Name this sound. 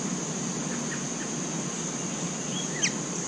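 birds and insects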